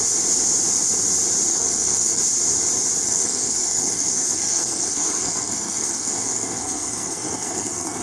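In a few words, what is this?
MAS rotor air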